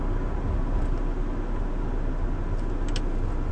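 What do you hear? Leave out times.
Steady road and engine noise heard inside a moving car.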